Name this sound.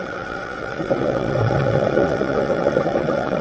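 scuba regulator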